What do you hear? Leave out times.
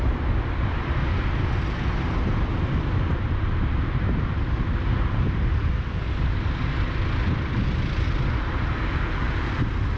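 Steady, loud rumble and hiss of a car driving through town streets: road and tyre noise with engine drone, level and unbroken throughout.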